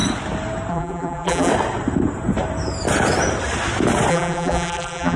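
Fireworks going off: several sharp bangs a second or so apart, each trailing off in an echo, with a faint falling whistle near the start.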